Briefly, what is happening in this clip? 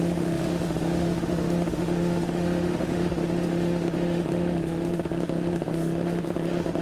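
Lawn mower engine of a homemade go-kart starting up.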